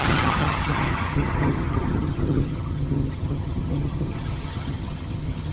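A thunderclap: a sudden sharp crack that trails off into a long low rumble, slowly fading.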